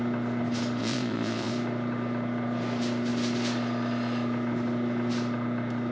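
Several brief rustles of stretchy fabric as a sewn helmet liner is turned over and handled, over a steady electric hum.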